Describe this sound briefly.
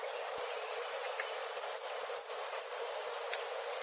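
Golden-rumped flowerpecker calling.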